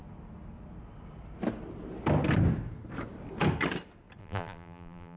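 Metal tool-chest drawers sliding closed and open on their runners, with a few sharp clattering knocks; the loudest comes about two seconds in.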